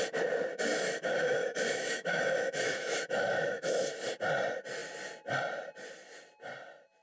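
A person's heavy, rapid gasping breaths, about two a second, growing fainter until they die away. A faint steady tone comes in near the end.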